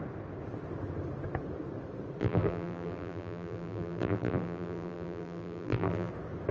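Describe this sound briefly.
Aerial firework shells bursting at a distance: about a dozen sharp bangs at irregular intervals, some in quick pairs, each trailing a short echo.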